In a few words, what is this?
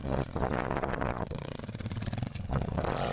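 dirt bike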